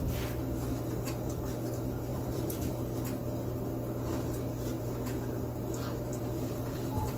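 A Belgian Malinois puppy nibbling treats from a hand: faint scattered clicks and small mouth sounds over a steady low hum.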